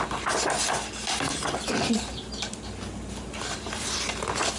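Pages of a hardcover picture book being opened and turned by hand: a run of soft paper rustles and light taps, with a few more near the end.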